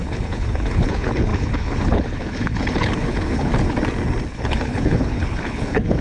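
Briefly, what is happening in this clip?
Mountain bike ridden down a dirt trail: tyre roar, wind on the microphone and a constant clatter of knocks and rattles from the bike over rough ground.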